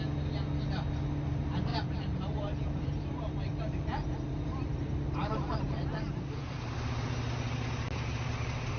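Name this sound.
vehicle engine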